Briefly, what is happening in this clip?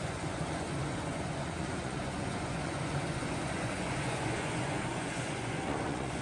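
Heavy diesel engine of a Liebherr 974 excavator running steadily under load while loading trucks.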